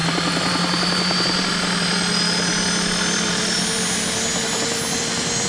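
Helicopter running with its rotor turning: a fast steady rotor chop under an engine whine that slowly rises in pitch.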